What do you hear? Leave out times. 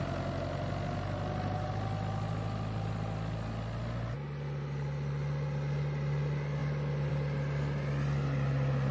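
Mahindra 575 DI tractor's four-cylinder diesel engine running while hauling a trolley loaded with earth.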